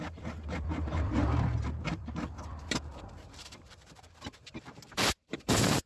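Hand countersink cutter scraping as it is twisted in a valve seat of a diesel walk-behind tractor's cast cylinder head, cutting the seat chamfer. Near the end come two loud, short bursts of rushing noise.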